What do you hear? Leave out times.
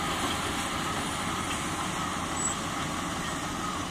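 Komatsu D85E-SS crawler bulldozer's diesel engine running steadily at working revs as the dozer tracks back and forth pushing and levelling soil with its blade.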